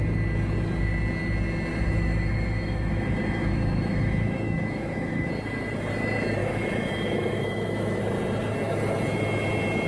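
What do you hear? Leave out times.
Helicopter engine and rotor noise heard from inside the cabin in flight: a steady low drone with a high whine over it.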